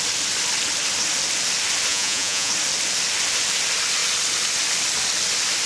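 Battered pieces deep-frying in a large vat of hot oil: a loud, steady sizzling hiss.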